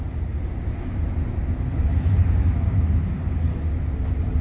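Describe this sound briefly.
Interior sound of a Volvo B8RLE bus on the move, heard from the rear seats: the rear-mounted diesel engine and ZF Ecolife automatic transmission give a continuous low drone that rises and falls as the bus accelerates and eases off, with a faint whine that comes and goes.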